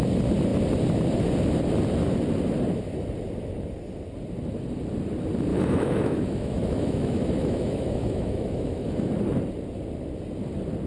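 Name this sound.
wind noise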